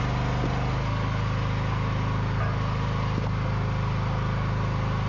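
Small gasoline engine of a hydraulic log splitter running steadily. About a second in its note shifts as the hydraulic log lift takes up the weight of a large round and raises it onto the splitting beam.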